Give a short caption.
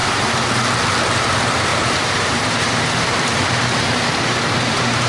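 A steady, even rushing hiss with faint voices murmuring underneath.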